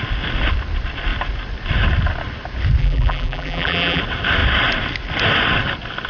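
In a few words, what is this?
footsteps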